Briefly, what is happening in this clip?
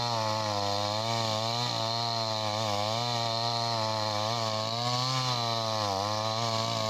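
58cc two-stroke chainsaw with a 20-inch bar running at high speed while cutting wood, its pitch wavering under load.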